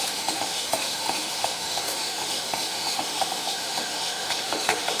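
Green coffee beans rattling in small scattered clicks as they are pushed from the chute into the turning drum of a Cormorant CR600 home coffee roaster, over the roaster's steady hiss and thin hum.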